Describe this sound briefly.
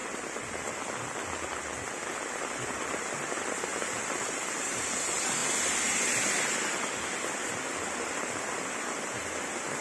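Heavy rain pouring steadily onto a road and roofs, with runoff streaming and splashing off roof edges.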